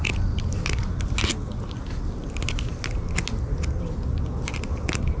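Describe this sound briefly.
An orange tabby cat biting and clawing at a ribbed fabric-covered stick, making irregular sharp clicks and crackles of teeth and claws on the cloth over a steady low rumble.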